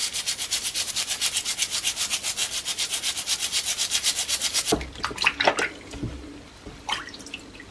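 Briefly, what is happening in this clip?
A stiff-bristled scrubbing brush scrubbing a small metal disc coated with cream cleanser, in quick back-and-forth strokes, in two spells with a short pause between.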